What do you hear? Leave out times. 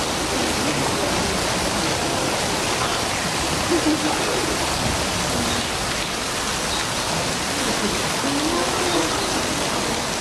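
Steady rush of running water, with faint snatches of people's voices over it now and then.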